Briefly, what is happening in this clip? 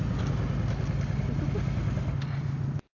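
Vehicle engine running steadily close by.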